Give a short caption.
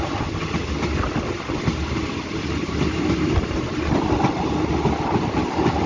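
A passenger train running along the line, heard from on board: a steady rumble of wheels on the rails, with occasional sharp clicks as the wheels cross rail joints.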